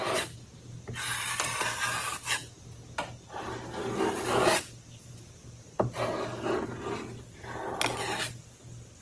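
Four-inch drywall knife scraping and spreading Bondo body filler across a wooden door: a run of rasping strokes, each about a second long, with short pauses between them, over a low steady hum.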